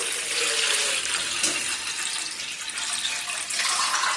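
Water poured in a steady stream from a plastic bottle into the base of a metal idli steamer pot, splashing onto the water already in it.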